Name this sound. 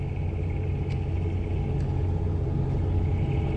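boat engine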